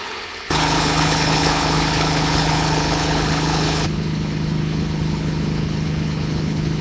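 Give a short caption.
A fire engine's motor running steadily at a constant speed, its tone changing abruptly several times between shots, with voices underneath.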